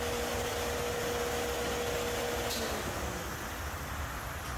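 Steady low rumble of an idling semi truck's diesel engine, with a steady hum over it that stops just under three seconds in, right after a sharp click.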